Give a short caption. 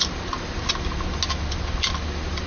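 Scattered light clicks and taps of small carburetor parts being handled.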